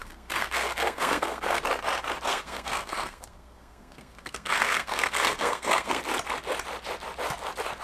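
Serrated knife sawing through the crisp cookie-crusted shells of baked choux puffs to cut off their tops: two bouts of quick back-and-forth rasping strokes with a short pause between.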